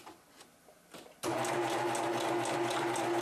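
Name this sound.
sewing machine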